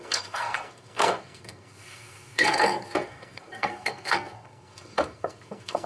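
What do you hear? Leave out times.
Metal parts clinking and knocking as they are picked up and set down, with a few stretches of scraping or shuffling in between.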